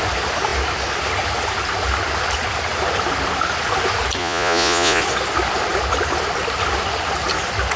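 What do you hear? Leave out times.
A small forest stream running steadily, a continuous trickling rush of water, with a few brief sharp sounds now and then.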